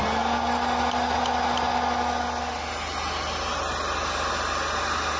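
Cordless heat gun running, its fan blowing hot air onto a solder-seal heat-shrink wire connector. There is a steady motor hum under the rush of air; the hum fades about three seconds in and the airflow goes on a little quieter.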